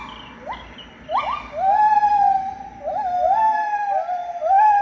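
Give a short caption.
A series of pitched animal calls: many short rising and falling notes in quick runs.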